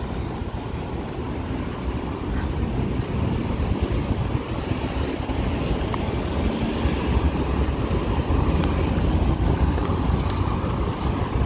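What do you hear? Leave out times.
Steady rush of fast highway traffic passing close by, growing gradually louder, with wind rumbling on the microphone.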